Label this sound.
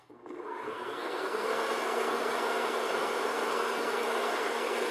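stand mixer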